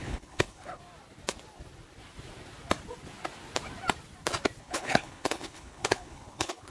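Handheld multi-shot firework going off, each shot leaving with a sharp crack. The cracks are sparse at first and come faster and closer together in the second half.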